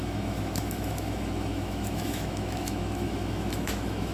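Steady low background hum, with a few faint clicks of trading cards being handled, about a second in and again near the end.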